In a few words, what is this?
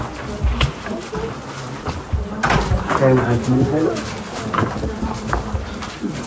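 voice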